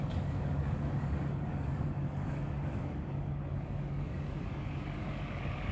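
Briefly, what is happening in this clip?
Airport ground vehicles driving past close by.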